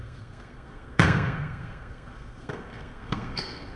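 Volleyball being struck by players' hands and arms during a rally: one loud hit about a second in, then a couple of lighter touches, each ringing on in the echoing gym.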